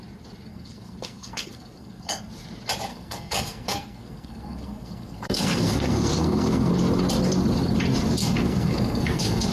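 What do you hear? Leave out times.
Light clicks and knocks of metal fittings as the pressure switch and valve assembly is twisted off the tank of an oilless air compressor by hand.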